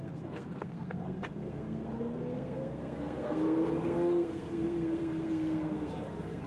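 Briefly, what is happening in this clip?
Ferrari 512 TR's flat-12 engine driven on track.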